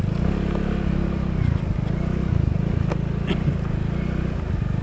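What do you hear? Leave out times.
Motorcycle engine running steadily on a rough dirt track, with a few short knocks from the bike over the bumps.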